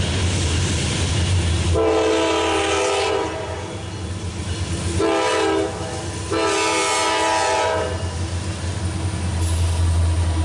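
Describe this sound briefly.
Norfolk Southern diesel locomotives approaching and passing, their engine rumble growing steadily louder.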